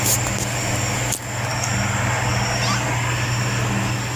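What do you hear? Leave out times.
Kittens scuffling at play in a plastic crate.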